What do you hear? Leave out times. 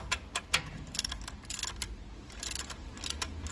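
Socket wrench clicking in quick, irregular runs as 17 mm nuts on the knuckle-arm studs are tightened.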